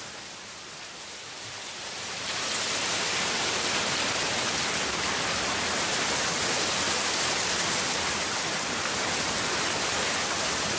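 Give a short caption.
Rain falling as a dense, even hiss.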